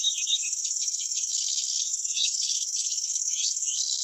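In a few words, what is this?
insects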